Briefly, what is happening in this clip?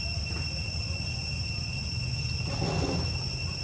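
A steady, high-pitched insect drone holding one pitch throughout, over a low rumble.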